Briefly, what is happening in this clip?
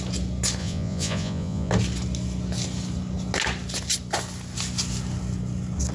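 Water pouring and splashing from a plastic watering can onto potted plants and a hard terrace floor, with drips.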